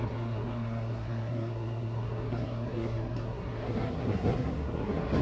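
Keihan limited express train standing at an underground platform: a steady low hum from the stopped train and station, with no change in pitch or level.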